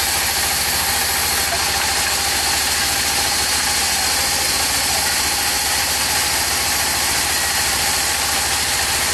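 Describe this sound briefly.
Engine-driven sawmill circular saw bench running steadily as a plank is fed through the blade: a constant, even mechanical drone.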